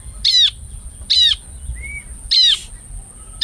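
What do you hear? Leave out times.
Bar-winged prinia (ciblek) calling.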